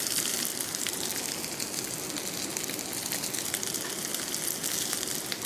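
Pathrode slices sizzling in hot coconut oil on a stone griddle: a steady hiss with fine crackles and pops as they roast.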